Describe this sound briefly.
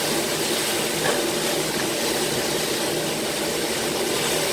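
Chicken adobo sizzling steadily in a hot pan, with frequent small crackles and the scrape of a long spatula stirring it.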